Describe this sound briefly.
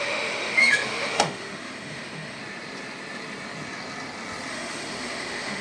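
Pellet boiler machinery running: a steady motor whine with a few sharp clicks.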